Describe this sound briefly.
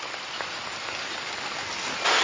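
Steady rain falling.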